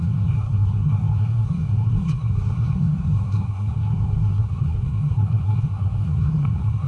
Boat crossing 8900 Vila Real de Santo António, Portugal - Boat crossing to Ayamonte
Boat crossing from Vila Real de Santo António to Ayamonte. 3 piezos attached to the outdoor seats and metal top rail of the boat, capturing the motor and resonance of the boat. Recorded into a SD mixpre6, Mixed in post to stereo.
Algarve, Portugal